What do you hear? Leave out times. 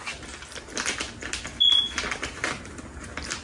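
Crinkling and rustling of a plastic pouch of pinole as it is handled and opened.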